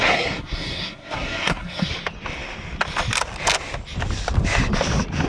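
Rustling and bumping of a handheld camera being carried at a run, with wind on the microphone in rough surges and a few sharp clicks near the middle.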